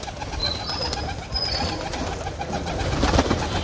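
Domestic pigeons cooing softly, with a brief knock about three seconds in.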